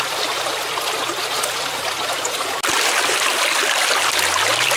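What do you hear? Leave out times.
Shallow stream running over stones.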